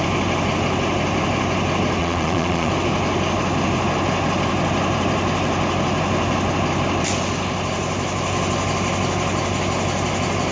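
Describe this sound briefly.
Alsthom AHK diesel locomotive no. 4207 idling steadily while standing still.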